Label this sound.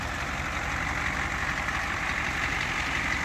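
diesel engine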